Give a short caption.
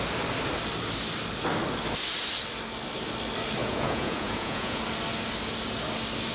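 Loud, steady running of a sawmill timber profiling line, its cutter heads machining a squared timber beam as it is fed through.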